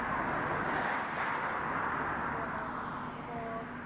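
A road vehicle passing close by: a rush of tyre and road noise that swells over the first second or so, then fades away towards the end.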